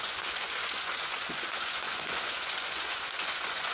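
Pieces of beef intestine sizzling on a hot flat iron pan: a steady crackling hiss with many small pops.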